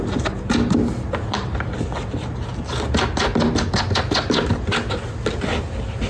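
Light plastic clicks and taps of the air-filter cover being seated on a Vanguard 18 hp engine and its retaining knob turned down by hand, with a quicker run of clicks about halfway through.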